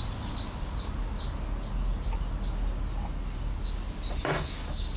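A cricket chirping steadily, about three short high chirps a second, with a single sharp knock near the end.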